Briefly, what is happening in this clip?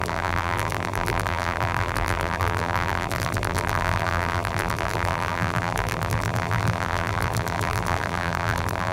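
Model freight train cars rolling along the track, a steady rolling rumble with a quick patter of small clicks as the wheels cross rail joints and turnouts.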